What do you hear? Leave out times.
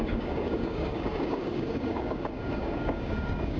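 A diesel locomotive's air horn sounds continuously as DBR and DL class locomotives approach.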